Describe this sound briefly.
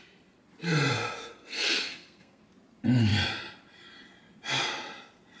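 A man breathing heavily.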